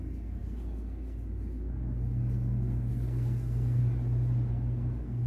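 A steady low machine hum, growing a little louder about two seconds in.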